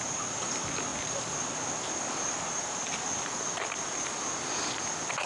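Steady high-pitched insect chorus, crickets or similar, with a couple of footsteps on dirt about three and a half seconds in and near the end.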